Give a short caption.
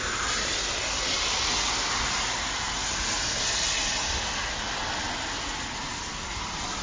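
Traffic on a rain-wet city street: tyres hissing on wet asphalt.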